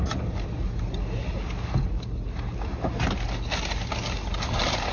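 A few scattered clicks and light rustles of small items being handled, over a steady low hum inside a parked car's cabin.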